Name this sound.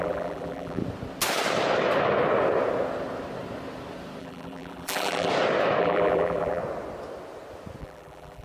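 gunshot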